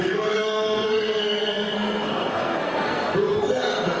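Voices echoing in a large sports hall: crowd chatter, with one voice drawing out a long held tone through the first half and a shorter one near the end.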